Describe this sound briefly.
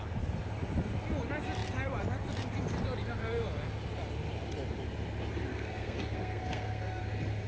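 Diesel shunting locomotive running steadily with a low, even engine hum as it hauls a train of passenger coaches out of the depot.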